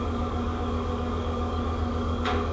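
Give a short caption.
Steady drone of a ship's machinery: a constant low hum with several steady tones above it, unchanging throughout.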